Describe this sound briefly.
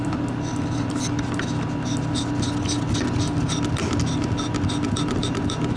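Small screwdriver driving tiny screws into a trackball mouse's plastic housing and circuit board: a run of light ticks and clicks with a couple of sharper taps, over a steady low hum.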